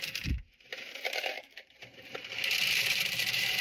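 Small hard neutralizer media beads poured from a plastic cup into the plastic canister of a condensate acid neutralizer, rattling and clattering as they fall in a stream. The pour comes in spells, stopping about half a second in and again near two seconds, and runs longest and loudest in the last second and a half.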